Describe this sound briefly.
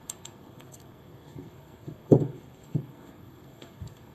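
Scattered handling clicks from a steel folding knife and a ratchet screwdriver.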